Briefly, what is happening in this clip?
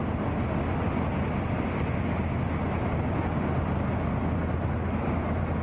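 Cabin noise inside an N700-series Tokaido Shinkansen car running at speed.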